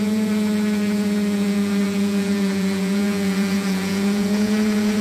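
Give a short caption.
Brushless SunnySky motors and propellers of a 500mm drone in flight: a loud, steady hum with many overtones, picked up through the camera on its vibrating frame. The owner says it sounds like a tractor.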